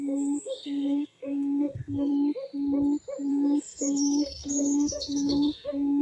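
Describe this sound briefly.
Quail call.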